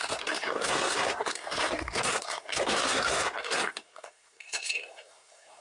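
Kitchen scraping and rubbing against dishes or utensils, loud and irregular for about four seconds, then a few clicks and a short ringing clink near the end.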